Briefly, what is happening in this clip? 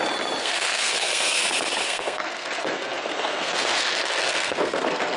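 Fireworks going off: scattered sharp firecracker and rocket bangs, and faint falling whistles.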